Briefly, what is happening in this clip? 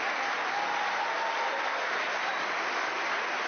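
Large audience applauding at length.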